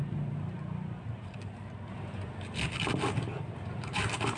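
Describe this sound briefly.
Serrated knife cutting through a raw cabbage head onto a wooden chopping block, in short bursts of several crunchy strokes. After a quieter stretch.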